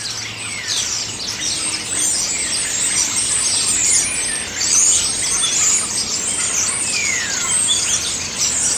Soundscapes > Other
A back garden recording of a group of common starlings from a tree 50m away.
bird, birdsong, common-starling, field-recording, morning, residential